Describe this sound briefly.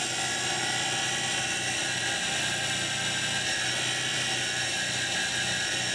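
Wood lathe motor running at a steady speed with a constant whine, spinning a wooden dart blank while it is hand-sanded.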